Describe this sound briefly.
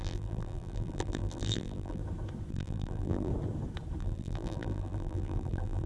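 Steady low rumble of wind buffeting an outdoor camera microphone.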